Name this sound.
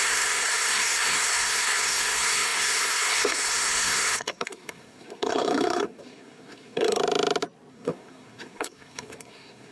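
blowtorch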